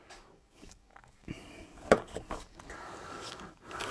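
Rustling and crinkling of grocery packaging being handled and rummaged through, with a few sharp taps, the loudest about two seconds in.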